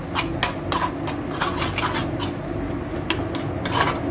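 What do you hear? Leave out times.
A metal spoon stirring and scraping thick grated raw mango around a metal pan, with repeated irregular scrapes and clinks against the pan's surface. A steady low hum runs underneath.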